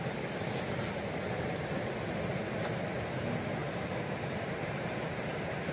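Steady low rumble of breaking surf and wind.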